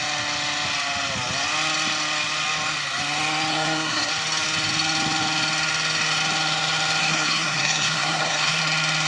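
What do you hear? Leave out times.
Small-engine hedge trimmer running steadily at a constant pitch as shrubs are trimmed.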